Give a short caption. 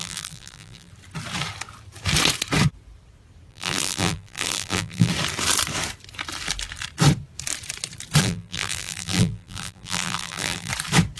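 Floam slime, slime packed with tiny foam beads, squeezed and pressed by hand, its beads crackling and crunching in many irregular bursts.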